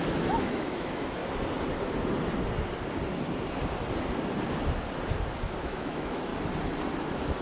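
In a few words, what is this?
surf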